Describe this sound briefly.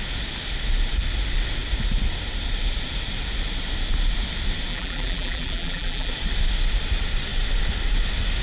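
Large waterfall close by: a steady, unbroken roar of falling water, with irregular low thumps underneath.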